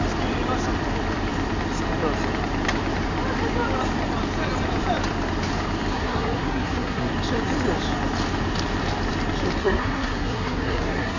Marocco, Essaouira, port, fishermen, boat